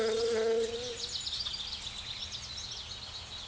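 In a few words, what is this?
bumblebee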